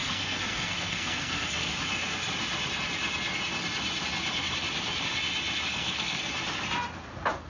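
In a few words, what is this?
sawmill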